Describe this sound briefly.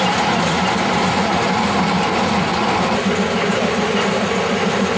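TU7 narrow-gauge diesel locomotive's engine idling steadily.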